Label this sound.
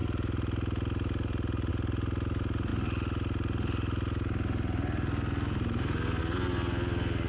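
dirt bike engine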